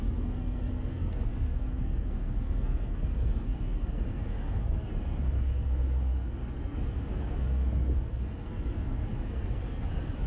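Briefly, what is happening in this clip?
A car's steady road noise heard from inside the cabin: a low rumble of tyres and engine at cruising speed, with faint hiss on top.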